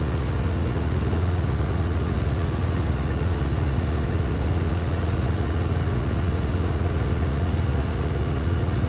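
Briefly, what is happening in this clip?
Tractor engine running steadily, powering a small square baler through its PTO shaft as the baler picks up a windrow of hay.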